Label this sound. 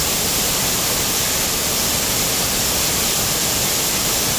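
waterfall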